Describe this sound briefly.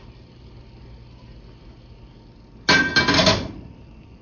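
Stainless steel pan set down on a gas stove's burner grate.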